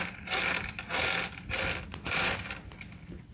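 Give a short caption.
Kitten scratching with its paws in a litter box of coarse white pellet litter.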